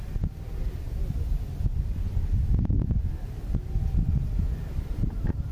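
Wind buffeting an outdoor microphone: a steady, uneven low rumble, with a few faint clicks about halfway through.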